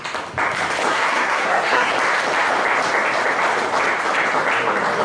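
Audience applauding: a few scattered claps at first, then full, steady applause from about half a second in.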